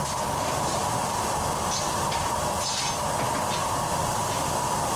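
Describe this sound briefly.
A gas-fired forge furnace running with a steady rushing noise, and about a dozen sharp metallic clinks of steel tongs against the steel billets heating in it.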